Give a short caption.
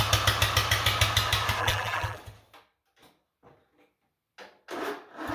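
Racing riding mower's engine, fitted with short open exhaust pipes, started again and again. Each time it catches, the pitch rises quickly as it speeds up.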